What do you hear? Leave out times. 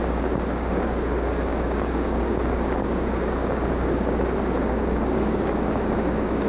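Steady hiss dotted with frequent crackles and pops.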